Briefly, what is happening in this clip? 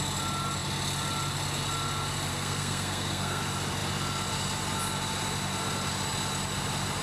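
Fire engine's diesel engine idling steadily.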